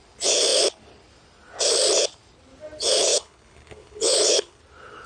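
Stylus strokes on a tablet screen as table lines are ruled one after another: five short scrapes, evenly spaced about a second and a bit apart.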